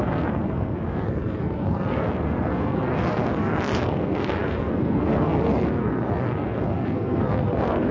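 Loud jet aircraft engine roar, a dense rumble that rises and falls with repeated sweeps.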